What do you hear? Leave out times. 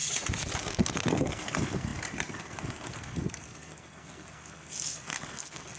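A flock of domestic pigeons cooing as they feed on scattered grain.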